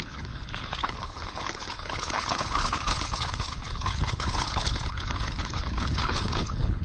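Mountain bike riding fast down a dirt forest trail: tyre noise over dirt and roots, with many quick rattling knocks from the bike over the bumps.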